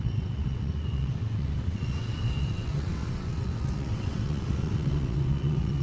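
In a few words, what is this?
road traffic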